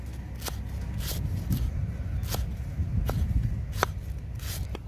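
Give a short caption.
A cleaver slicing lemongrass stalks on a wooden chopping block: quick, uneven knocks of the blade through the stalks into the wood.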